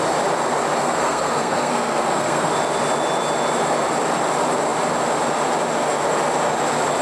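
Bandsaw blade cutting through a thick forged aluminum part, trimming off its flange: a loud, steady grinding rush from the blade and its motor, with a thin high whine held over it. The blade is taking the cut and making chips.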